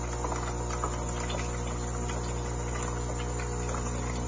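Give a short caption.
Nescafé Dolce Gusto coffee machine's vibratory water pump running with a steady buzzing hum as it pushes water through to the jug, with faint crackling of water.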